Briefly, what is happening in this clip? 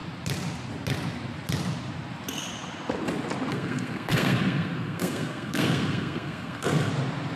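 Volleyballs being served, with sharp slaps of hand on ball and balls thudding on a hardwood gym floor, repeated irregularly throughout. Each hit echoes around the hall.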